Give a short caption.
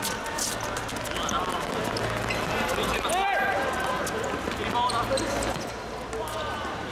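Players' short shouts and calls during a small-sided football game, with the ball being kicked and bouncing on the hard pitch, over a steady low hum.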